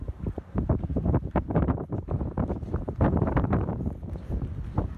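Wind buffeting the microphone in loud, irregular gusts.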